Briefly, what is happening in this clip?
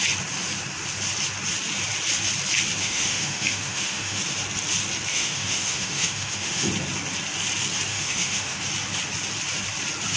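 A plastic glove crinkling and moist mince filling squishing as hands pack it into a slit bitter gourd, very close to the microphone: a steady hiss full of small crackles.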